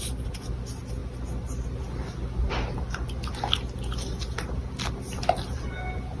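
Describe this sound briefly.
Small dog chewing and crunching bites of roti flatbread: faint, irregular crunches and mouth clicks.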